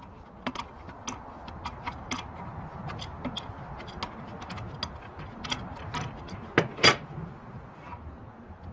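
Irregular metallic clicks and clinks of an adjustable wrench working the forcing screw of a three-jaw bearing puller as it draws a ball bearing off a shaft. Two louder metallic clacks come about six and a half seconds in, after which the clicking dies away.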